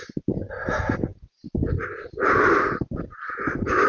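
Heavy, labored breathing of a person climbing through snow, a breath about every second, the loudest a little past the middle: breathlessness from hard walking at high altitude.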